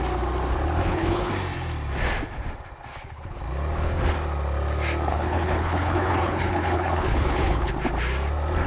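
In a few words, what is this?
motorcycle engine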